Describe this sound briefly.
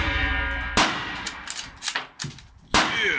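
Rifle shots on the firing line.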